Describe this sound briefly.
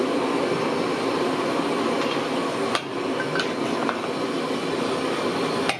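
Metal ladle clanking and scraping in a large aluminium pot of biryani rice, with many sharp clinks over a steady background noise.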